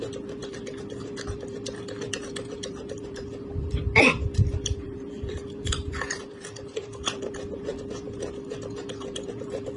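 Close-miked chewing of white corn on the cob: a dense run of small wet clicks and crunches. About three and a half seconds in there is a louder sound that slides down in pitch. A steady low hum runs underneath.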